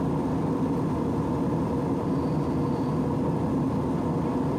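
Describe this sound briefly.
Steady cabin noise of an airliner in cruise: the drone of the engines and the rush of air past the fuselage, heard from inside the cabin.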